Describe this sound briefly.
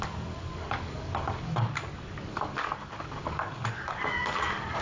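Irregular small clicks and scrapes as the hands of a quartz wall clock are worked loose and pulled off their centre spindle by hand.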